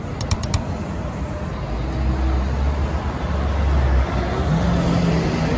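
Street traffic noise with a motor vehicle's engine running close by, its low hum strongest through the middle. About half a second in there is a quick run of four sharp clicks.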